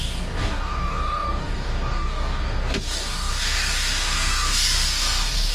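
Truck reversing alarm beeping about once a second over a semi-truck's idling diesel engine, with a sharp click about three seconds in followed by a hiss lasting a couple of seconds.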